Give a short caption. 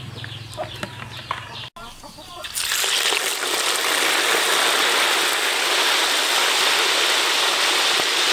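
Whole frogs deep-frying in a wok of hot oil.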